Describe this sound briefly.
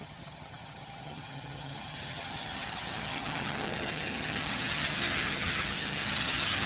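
A car passing on a wet road.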